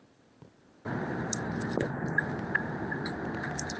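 Handling noise from a stone-bead bracelet being moved close to the microphone: several light clicks and one sharper click about two seconds in. After about a second of silence, a faint steady hiss comes in underneath.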